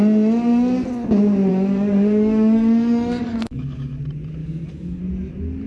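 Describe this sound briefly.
Rally car engine accelerating hard.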